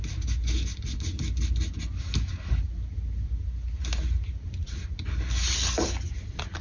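Fingers pressing and rubbing a freshly glued paper piece flat onto a playing card, smoothing from the middle out: soft paper rubbing and rustling with small scratchy ticks, a longer rub about five and a half seconds in.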